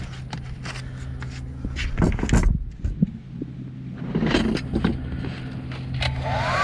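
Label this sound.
heat gun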